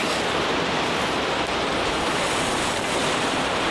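A lit firework hissing steadily, an even loud rush of noise.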